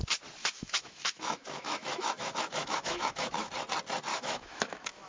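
A leafy bath broom (venik) beaten in quick repeated slaps on a bather's body while steaming. The strokes come about three a second, speed up about one and a half seconds in, and stop about four and a half seconds in.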